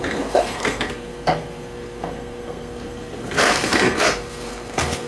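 Handling noise of a camera being gripped and moved by a gloved hand: scattered soft clicks and rustles, with a louder cluster of rustling knocks about three and a half seconds in and a few more clicks near the end. A faint steady hum runs underneath.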